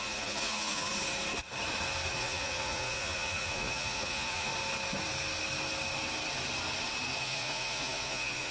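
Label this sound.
lathe motor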